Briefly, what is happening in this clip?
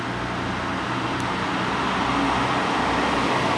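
Neoplan AN460 articulated city bus with a Detroit Diesel Series 50 engine and Allison B500R transmission driving past, its diesel drone swelling and a whine rising in pitch as it pulls away.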